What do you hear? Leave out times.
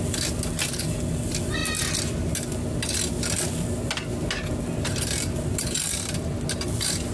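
Tripe sizzling on a grill grate over open flame, with frequent sharp crackles and pops at irregular intervals over a steady low rumble and hum from the grill.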